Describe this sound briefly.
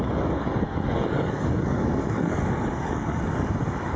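Articulated low-floor trams and road traffic passing on a city street, with wind rumbling on the microphone.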